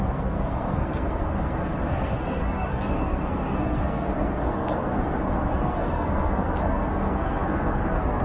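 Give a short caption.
Steady cabin noise of a Boeing 777-200ER in cruise at about 34,000 feet: the even rush of airflow and engines heard from inside the cabin, with a few faint clicks.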